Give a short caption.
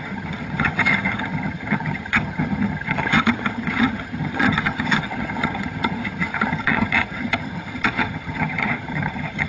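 Irregular clicks and knocks of crabs crawling and scraping their shells and legs against a GoPro's underwater housing inside a crab pot, over a steady muffled rumble of water.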